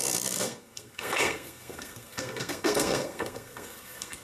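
Knife cutting through wax foundation along the edges of a wooden beehive frame: a loud scraping stroke at the start, another sharp stroke about a second later, then quieter scrapes and clicks.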